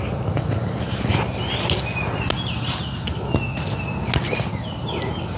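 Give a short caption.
A steady high-pitched insect drone over a faint outdoor hush. It is broken by a few sharp clicks.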